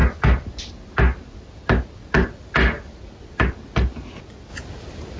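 Light taps of a thin tool dotting acrylic paint onto a canvas sheet on a wooden countertop: about ten short, irregular taps, roughly two a second.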